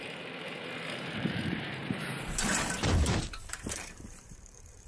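A child's bicycle rolling along an asphalt path, then a burst of clattering knocks and a heavy thump about two seconds in: the bike and rider crashing onto the asphalt.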